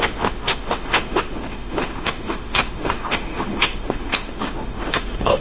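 Close-miked chewing of soft braised meat: irregular wet mouth clicks and smacks, two or three a second.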